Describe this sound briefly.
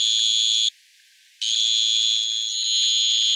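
Two-spotted tree cricket (Neoxabea punctata) singing.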